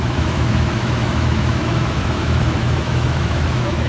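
Steady low rumble of urban outdoor background noise, such as street traffic.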